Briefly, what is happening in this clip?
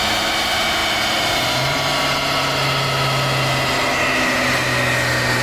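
Mercedes-AMG A45's 2.0-litre turbocharged four-cylinder and drivetrain running on a chassis dyno, with a mechanical whine that falls slowly in pitch.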